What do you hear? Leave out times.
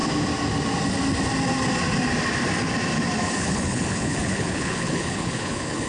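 Odakyu electric commuter train running past close by: a steady rumble of wheels on rails.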